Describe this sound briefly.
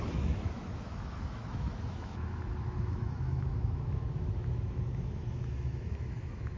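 Street traffic: cars driving on a town street, heard as a steady low noise.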